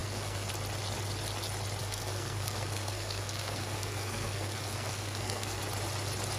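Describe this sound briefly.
Eggplant, long beans and tomato sizzling steadily in sauce in a frying pan, with a low steady hum underneath.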